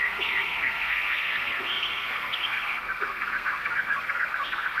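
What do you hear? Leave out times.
Rainforest ambience: a dense chorus of small animal calls, many quick falling chirps and trills overlapping.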